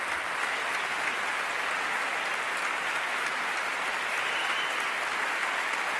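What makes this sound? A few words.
applause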